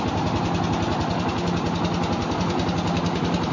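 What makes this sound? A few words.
concrete mixer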